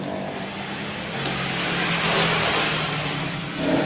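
A motor vehicle passing by: its engine hum and road noise swell up and fade away over about two seconds, over a steady low engine hum.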